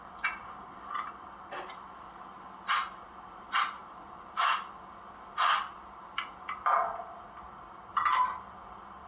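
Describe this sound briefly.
Coupling sound from the sound decoder of a Roco H0 model ÖBB class 1044 electric locomotive, played through its small onboard speaker: about a dozen short metallic clinks and clanks of couplings at uneven intervals, over a faint steady hum.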